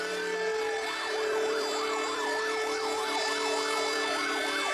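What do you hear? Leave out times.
Several fire engine sirens wail together.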